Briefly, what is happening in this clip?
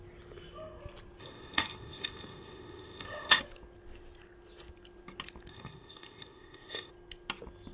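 Close-up eating sounds: chewing and biting steamed momo dumplings.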